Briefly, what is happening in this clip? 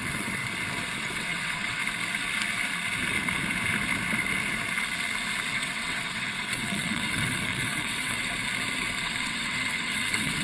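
Underwater sound on a scuba dive, heard through the camera's housing: a steady machine hum with several tones.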